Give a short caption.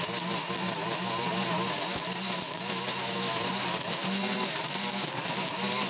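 Petrol string trimmer (weed eater) engine running at cutting speed while its line cuts through tall grass. The engine note wavers slightly up and down as it works.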